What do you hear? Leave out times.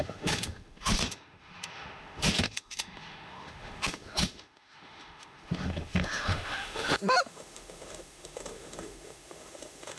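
Flock of Canada geese honking.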